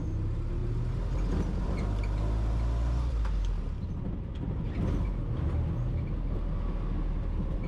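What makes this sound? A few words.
jeep engine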